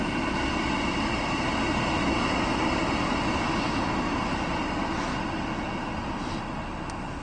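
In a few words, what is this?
car blower fan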